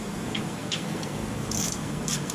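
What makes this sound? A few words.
hand tool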